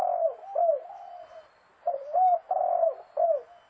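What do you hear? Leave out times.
Zebra dove (Geopelia striata) cooing.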